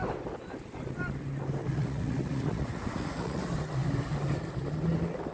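Jet ski engine running as it passes close by. Its pitch holds steady, then rises and wavers past the middle, as the throttle changes. Wind buffets the microphone throughout.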